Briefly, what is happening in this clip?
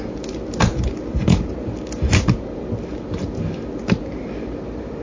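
Hands kneading and squishing a blue slime with foam beads mixed in, giving irregular crackling clicks and pops.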